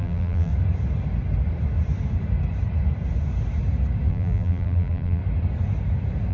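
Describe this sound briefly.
Wind buffeting the microphone: a loud, steady low rumble with no clear pitch.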